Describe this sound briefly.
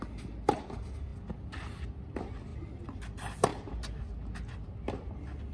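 Tennis rally on a clay court: racquet strings striking the ball back and forth, with fainter ball bounces between.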